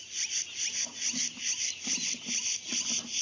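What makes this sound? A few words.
chicks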